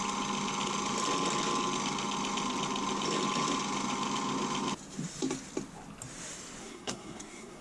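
Clarke bench drill running, its 10 mm bit cutting through 3 mm aluminium plate with a steady motor hum. The motor cuts off suddenly about five seconds in, and a few light clicks follow.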